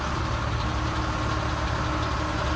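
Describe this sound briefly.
Heavy diesel truck engine idling steadily.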